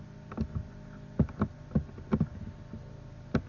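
Computer keyboard keys pressed in quick clusters, about nine short taps in all, as figures are deleted and typed into the table's cells. Under them runs a steady low electrical hum.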